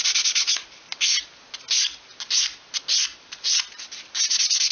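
Hand sanding with fine-grade sandpaper: quick, short scraping strokes swept over the edge of a small piece of obeche wood, with brief pauses between them, smoothing off a rounded edge.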